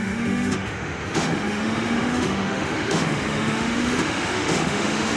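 Semi-truck engine running steadily as the trucks roll along. Short hisses come every second or two over the engine noise.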